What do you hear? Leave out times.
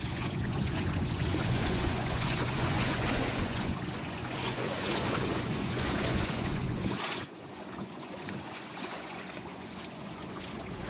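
High-speed passenger ferry running past at speed: a steady low engine drone under the rushing wash of its hull, with wind gusting on the microphone.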